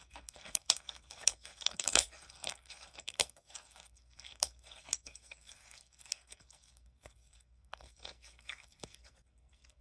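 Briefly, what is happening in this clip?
Slime being stretched, folded and squeezed by hand, making sticky crackling and popping sounds.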